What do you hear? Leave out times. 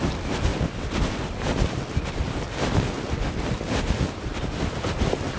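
Wind buffeting the microphone: a steady rushing noise that swells and fades in gusts.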